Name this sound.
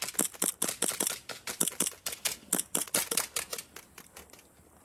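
pistol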